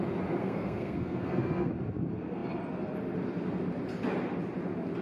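Berlin U-Bahn train running into an underground station and slowing to a stop, a steady rumble of wheels and motors, with a short knock about four seconds in.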